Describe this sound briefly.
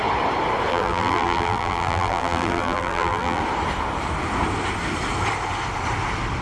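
Jet airliners on final approach, several in succession, their engines running steadily.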